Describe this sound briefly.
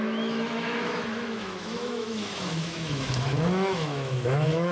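Rally cars passing one after another through tarmac corners, engines revving hard and rising and falling in pitch through gear changes and throttle lifts. Among them are a Mitsubishi Lancer Evolution, an older Škoda saloon and a Škoda Felicia. The sound breaks off abruptly several times where the clips are joined.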